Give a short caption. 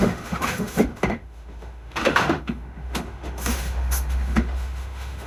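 Cardboard box and plastic-wrapped pressure-washer parts being handled as they are unpacked: irregular rustles, knocks and clunks.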